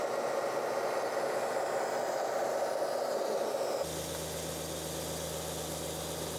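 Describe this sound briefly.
Small electric water pump of a model fire engine running steadily while a jet of water sprays from its nozzle.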